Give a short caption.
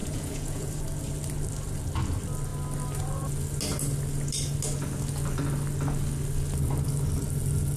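Glutinous-rice dough pieces sizzling in a hot frying pan of palm-sugar coconut filling while a spatula stirs and knocks against the pan.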